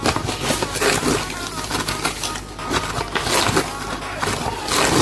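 Metal spoon scraping and tapping against the bottom of a small nonstick saucepan, spreading dry granulated sugar flat, with irregular scrapes and clicks and a longer, louder scrape about four and a half seconds in.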